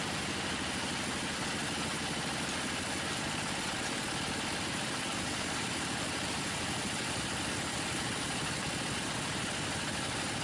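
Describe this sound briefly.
Log bandsaw running steadily and cutting lengthwise through a teak log, a loud, even mechanical noise throughout.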